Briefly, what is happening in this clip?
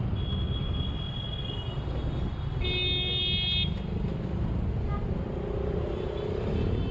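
Street traffic with a steady rumble of engines and several car horns honking.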